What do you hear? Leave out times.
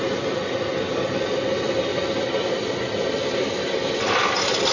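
Petrol pressure burner of an NVA field kitchen, a blowtorch-type burner fed from a hand-pumped tank, running with a steady rushing noise and a faint hum just after being lit, flame still flaring out at its base.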